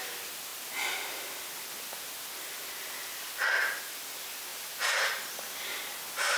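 A woman breathing hard from the effort of repeated leg kicks: three sharp out-breaths about a second and a half apart, after a faint one about half a second in.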